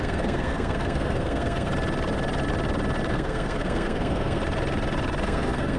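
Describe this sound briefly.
Helicopter in flight, heard from inside its cabin with the side open: steady rotor and turbine noise with a thin high whine on top.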